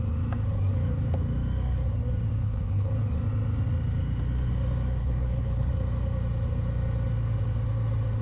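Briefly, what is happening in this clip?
2022 Honda Grom's 125 cc single-cylinder engine running on the move.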